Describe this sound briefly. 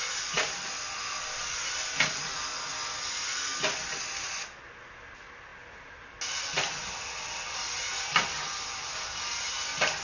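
LEGO SPIKE motor whirring steadily as it drives a two-legged LEGO walker robot.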